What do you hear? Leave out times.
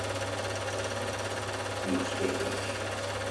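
Steady whirr and fast clatter of a running film projector, with a constant hum under it; a few short louder blips break in now and then.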